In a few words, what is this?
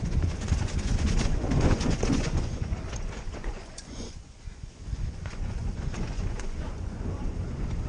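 bike ride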